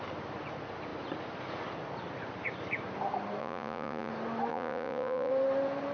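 A faint vehicle engine with its pitch rising slowly and steadily as it accelerates, starting about halfway through and loudest near the end. A few light clicks come before it.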